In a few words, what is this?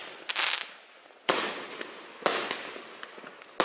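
fireworks cake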